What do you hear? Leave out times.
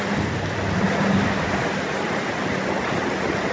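Speedboat engine running at speed under a steady rush of churning wake water, with wind buffeting the microphone. The engine's low hum holds steady.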